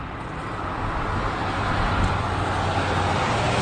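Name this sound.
car engine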